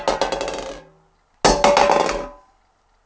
Can drop clang
this is actually the sound of me dropping a can on a desk a few times
can, clang, metal